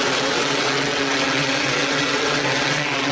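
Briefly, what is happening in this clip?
A pack of 270-class micro sprint cars racing, many small engines running at high revs together, their pitch rising and falling as they go through the turns.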